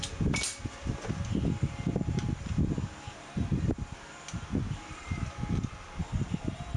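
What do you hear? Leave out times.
Wind buffeting the microphone in uneven low gusts.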